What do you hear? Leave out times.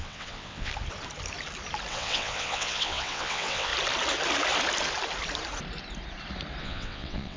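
Seaside ambience on a rock breakwater: water lapping and gurgling among the stones.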